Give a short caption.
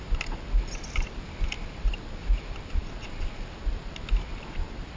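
Mountain bike rolling over a rough dirt road.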